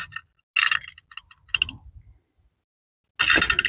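Light metallic clinks and ticks as the metal valve cover of a Briggs & Stratton overhead-valve engine is handled, with a sharp clink at the start and a few more within the first two seconds. Near the end there is a short gritty rattle as the cover is set down on gravel.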